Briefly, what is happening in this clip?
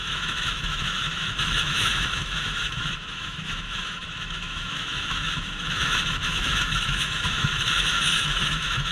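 Wind blast rushing over a helmet-mounted action camera on a moving Bajaj Pulsar RS200 motorcycle, a steady loud noise with the bike's single-cylinder engine running beneath it.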